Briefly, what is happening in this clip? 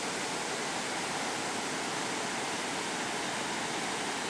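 Pedernales River running high over wide rock rapids: a steady, even rush of whitewater with no change in level.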